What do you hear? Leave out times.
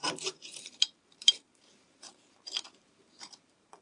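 Hand tools clicking, tapping and scraping on an old knife's steel tang and brass bolster, clamped in a steel vise, as the wooden handle scales are taken off and a steel bar pries at the tang. Irregular light metallic ticks, with a few louder clanks spaced through it.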